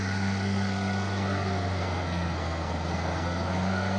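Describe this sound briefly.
Yanmar tractor's diesel engine running steadily under load while its rotary tiller churns wet paddy mud.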